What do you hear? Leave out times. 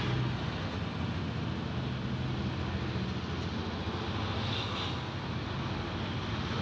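Steady road traffic, with motorcycles, scooters and auto-rickshaws running past close by. Brief high-pitched tones sound now and then.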